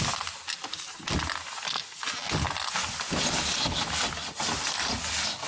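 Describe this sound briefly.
Irregular clicks, knocks and rustling over a steady hiss: gear and clothing being handled inside a small van.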